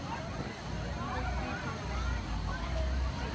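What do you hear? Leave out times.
Fairground din: a steady low rumble of ride machinery under scattered chatter from the crowd.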